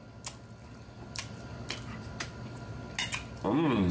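A person chewing food with scattered wet mouth clicks and smacks, then a short hummed 'mmm' of enjoyment near the end that rises and falls in pitch.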